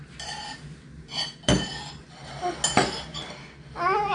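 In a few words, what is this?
toddler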